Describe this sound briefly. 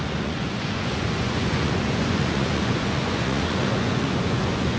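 Small Lake Superior waves breaking and washing onto a sandy shore.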